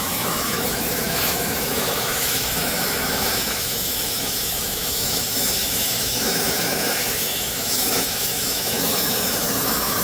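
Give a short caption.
Brazing torch flame burning with a steady hiss while it heats a copper pipe joint.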